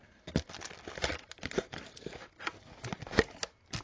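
Plastic wrapping and packaging crinkling and tearing as a box of trading cards is torn open, in irregular crackles and rustles.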